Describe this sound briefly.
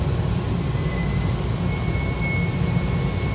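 Hankyu train car slowing to a stop: a steady low rumble.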